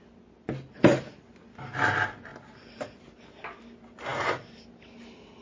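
Handling of a toy steam engine on its wooden mounting board: a couple of sharp knocks on wood about half a second in, then two short rubbing scrapes, one about one and a half seconds in and one about four seconds in.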